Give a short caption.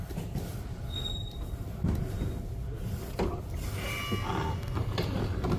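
A station lift arriving at its landing.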